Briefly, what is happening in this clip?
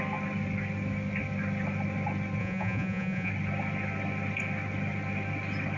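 Reef aquarium equipment, its pumps and light fixture, giving a steady electrical hum with a few faint clicks and knocks.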